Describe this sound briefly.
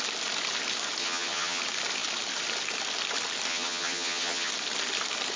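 A thin spring-fed waterfall of many fine streams and single drops falling from a moss-covered travertine overhang, giving a steady, gentle splashing like rain.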